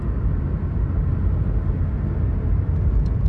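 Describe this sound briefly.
Car cabin noise while driving on a rough, patched road: a steady low rumble of engine and tyres heard from inside the car.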